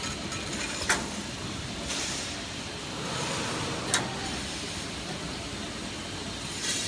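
CNC 3D wire bending machine running, with a steady mechanical noise. Two sharp metallic clicks about three seconds apart, and two short bursts of hiss.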